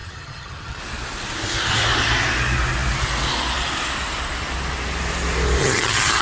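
Cars passing on a wet road, their tyres hissing through the water over a low engine rumble. Two passes swell and fade, one about one and a half seconds in and a louder one around five and a half seconds in.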